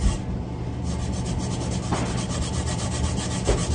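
Gloved fingers rubbing back and forth over a glitter-coated tumbler, a continuous scratchy rubbing that burnishes the loose glitter flat. A steady low hum runs under it.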